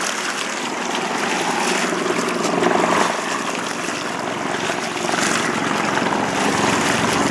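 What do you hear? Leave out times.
Firefighting helicopter hovering low over a lake while it picks up water on its long line, the main rotor beating steadily over the engine.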